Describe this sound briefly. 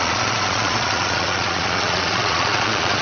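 Diesel pickup truck's engine idling steadily, a low even hum with no revving.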